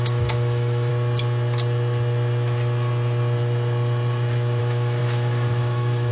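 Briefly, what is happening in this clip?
Steady low electrical hum.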